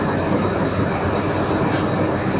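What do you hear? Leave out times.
A steady high-pitched trill runs unbroken throughout.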